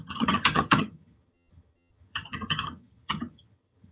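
Computer keyboard typing in short bursts of keystrokes: a cluster in the first second, another around two and a half seconds in, and a few more keys near three and a half seconds.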